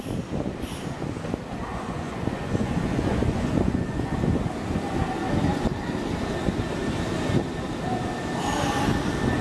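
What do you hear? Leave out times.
A Nankai Southern limited express electric train runs past the platform, a steady rumble of wheels on rails.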